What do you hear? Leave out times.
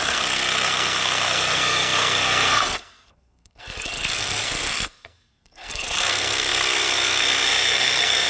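Ryobi cordless jigsaw cutting through a truck's stock plastic grille, with a high steady whine over the rasp of the blade.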